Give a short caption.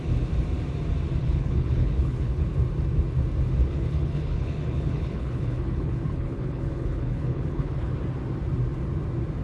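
A car driving along a road, heard from inside the cabin: a steady low rumble of engine and tyres.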